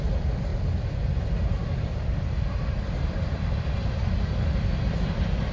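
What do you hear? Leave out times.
Freight train rolling past: a steady rumble of steel wheels on rail as a long string of freight cars, mostly covered hoppers, goes by.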